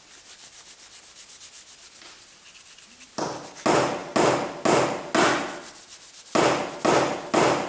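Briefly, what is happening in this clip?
Abrasive paper rubbed by hand back and forth over a forged steel hammer head.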